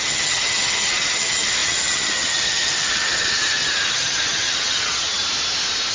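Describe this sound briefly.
Steady cockpit noise of a small aircraft in flight: engine and airflow hiss.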